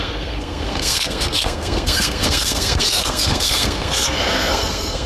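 A hooked fish splashing and thrashing as it is hauled out of muddy pond water and dragged up through grass, making irregular scratchy rustles and splashes that are busiest in the middle and ease off near the end.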